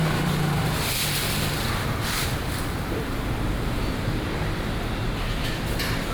Gongkou St., Banqiao Dist. - Small alley
Walking through the market, Small alley
Please turn up the volume a little. Binaural recordings, Sony PCM D100+ Soundman OKM II